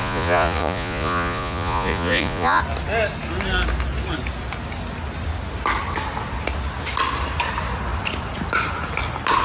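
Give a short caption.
Pickleball rally.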